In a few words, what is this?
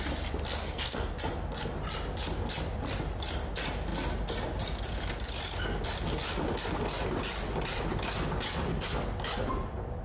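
ratchet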